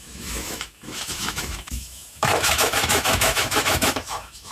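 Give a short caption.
Sticky lint roller rolled back and forth over cotton pillowcases and a fabric lampshade, the adhesive sheet crackling as it grips and peels off the cloth.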